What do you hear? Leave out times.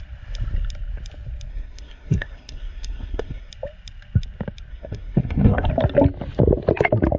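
Muffled underwater sound through a mask-mounted camera: rushing and gurgling water in several long bursts, with wavering low moaning tones in them, and faint sharp clicks in the quieter stretch early on.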